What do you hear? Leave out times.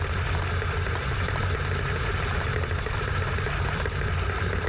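Sprint car engine running steadily, heard from a camera mounted on the car, mixed with wind and dirt-track noise.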